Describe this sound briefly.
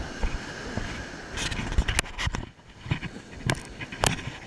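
Wind buffeting and shirt fabric rubbing over a body-worn action camera's microphone, with irregular knocks and rustles, over waves washing up the beach.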